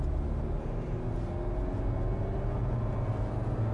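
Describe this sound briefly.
Cabin sound of a 2016 Kia Optima GT's 2.0-litre turbocharged four-cylinder engine pulling in sport mode, which holds it at slightly higher revs.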